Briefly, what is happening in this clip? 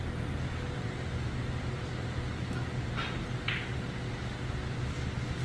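Steady low room hum.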